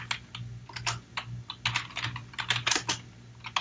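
Typing on a computer keyboard: quick, irregular keystrokes in short runs with brief gaps, as a line of code is typed out.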